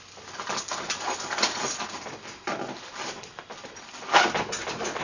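A bunch of metal bump keys clinking and the nylon pack rustling as the keys are stowed in its top pouch: irregular small clicks and handling noise, with a louder rustle about four seconds in.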